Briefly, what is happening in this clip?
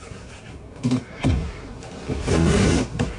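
Seawater splashing and sloshing in a sailboat's bilge in irregular bursts as it is poured in from a bucket to test the bilge pump.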